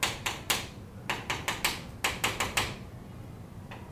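Chalk writing on a chalkboard: quick, sharp taps and short scrapes of the chalk, in three bursts of four or five strokes each.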